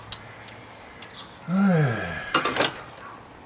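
A few light metallic clicks, a brief murmur from a man's voice a little before two seconds in, then a short hiss from an aerosol spray can just before three seconds.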